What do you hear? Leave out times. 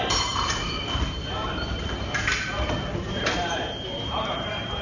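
Fencing bout: sharp footwork stamps on the strip and metallic blade clashes.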